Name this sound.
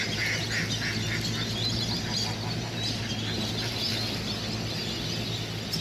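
ducks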